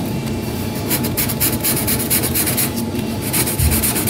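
Graphite pencil scratching on paper in quick back-and-forth hatching strokes, shading the drawing, in two runs with a short pause about three seconds in. A couple of soft low thumps come near the end.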